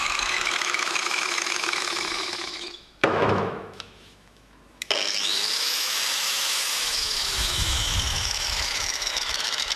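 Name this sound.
angle grinder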